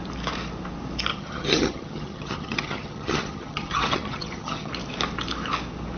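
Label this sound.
chewing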